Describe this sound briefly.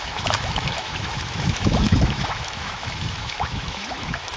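Fish pond water splashing and lapping as fish break the surface.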